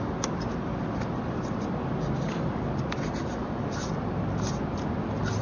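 Spray nozzle being screwed onto the end of a garden hose by hand: faint scraping and small scattered clicks of the fittings, over a steady low hum. A brief falling squeak sounds right at the start.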